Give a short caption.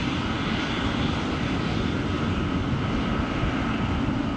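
Jet airliner engines running, a dense steady rumble.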